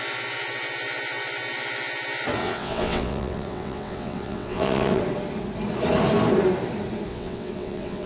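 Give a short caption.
1987 Ford F600's 370 cubic-inch gasoline V8 being started: after a few light clicks.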